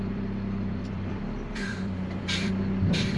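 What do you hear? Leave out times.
Garbage truck's diesel engine running with a steady hum while the truck services a dumpster.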